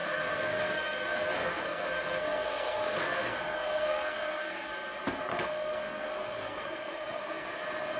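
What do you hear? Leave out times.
Cordless stick vacuum cleaner running steadily, its motor giving an even whine over a rushing hiss as the floor head is pushed around.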